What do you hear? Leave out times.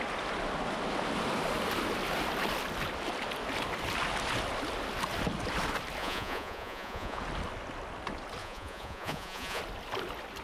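Rushing water of a shallow river rapid, with water splashing against the hull of an open canoe close to the waterline as it runs through. Wind buffets the microphone, and there are a few short knocks.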